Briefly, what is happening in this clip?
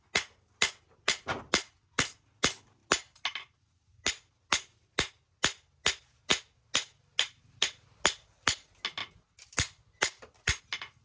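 Hand hammer forging a red-hot knife blade on a steel post anvil.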